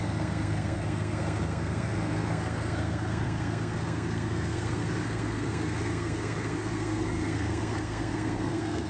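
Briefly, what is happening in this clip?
John Deere 5050D tractor's three-cylinder diesel engine running steadily while driving a PTO-powered straw reaper, the engine drone mixed with the reaper's even machine noise.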